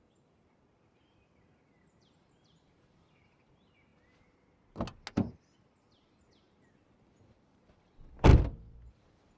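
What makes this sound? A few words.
car door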